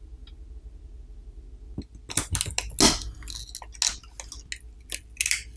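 Fingers and nails working the flex cables on an opened smartphone's midframe: irregular small clicks and crackles, starting about one and a half seconds in.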